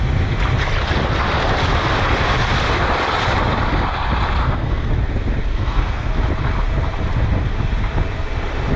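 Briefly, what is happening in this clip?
Jeep Rubicon driving slowly along a muddy dirt track, tyres working through mud and puddles, with heavy wind noise rumbling on the microphone.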